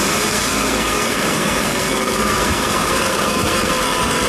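Ford Mondeo Mk5 2.0-litre diesel engine running steadily, with a newly replaced timing chain.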